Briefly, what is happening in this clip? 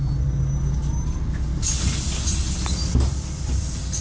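Solaris Urbino 12 city bus slowing down, its engine and drivetrain whine falling in pitch.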